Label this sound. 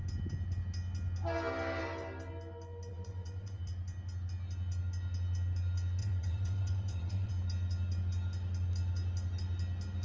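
train horn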